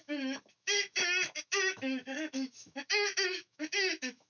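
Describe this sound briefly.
A child's voice singing a wordless tune.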